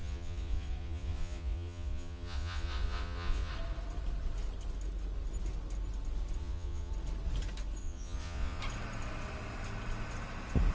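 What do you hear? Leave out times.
Bus engine and road rumble heard from inside a moving bus: a steady deep drone.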